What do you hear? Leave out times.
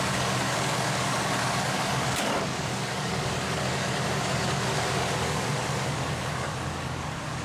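The 2005 Dodge Ram 1500's 5.7-litre HEMI Magnum V8 idling steadily.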